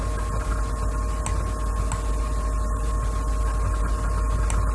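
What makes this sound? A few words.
computer mouse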